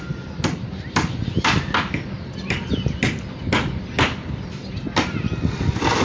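Sharp knocks repeating about twice a second, fairly regular, with faint voices behind them.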